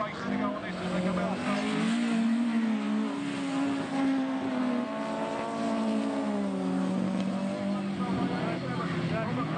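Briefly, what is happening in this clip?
Autograss race car engines running hard, the notes rising and falling as the cars lift for the corners and accelerate again, with several engines heard at once.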